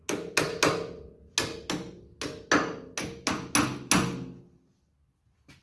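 Hammer tapping the steel PTO shaft of a John Deere 4440 into its bearing quill to seat it. About a dozen quick metallic taps in uneven groups, each ringing briefly, stopping about four seconds in.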